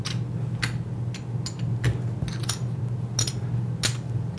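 Casino chips clicking against one another as they are picked up and set down on a craps table layout: a series of short, sharp, irregular clicks over a steady low hum.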